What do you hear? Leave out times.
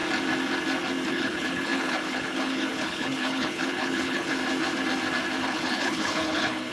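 A home-built 3D printer printing.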